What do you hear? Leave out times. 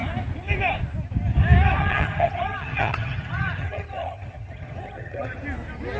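Voices of flag football players talking and calling out across an open field, too far away for the words to be made out.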